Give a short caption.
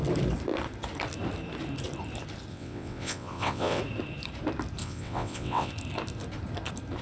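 Biting and crunching pieces of hard, dry dark-grey slate stone.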